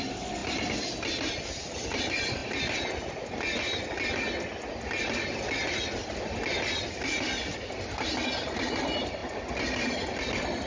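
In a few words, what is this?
passenger train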